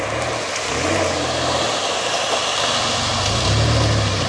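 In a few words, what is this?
vehicle engine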